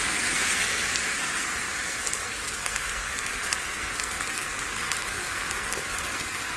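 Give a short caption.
Small waves washing on a beach.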